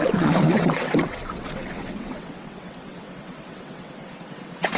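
Kayak and river-water sounds while a hooked fish is fought on a bent rod: irregular knocks and water noise for the first second or so, then a faint steady hiss, with a louder burst of activity near the end.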